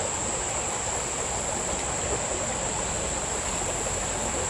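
Steady high-pitched insect chorus, like crickets or katydids, over the soft even rush of a small mountain stream.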